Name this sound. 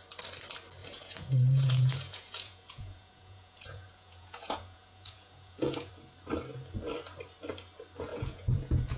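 snack wrapper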